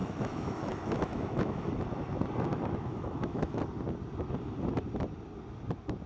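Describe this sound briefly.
Twin rear-mounted turbofans of an Embraer ERJ-145-family regional jet at takeoff thrust, a high whine over a broad jet noise.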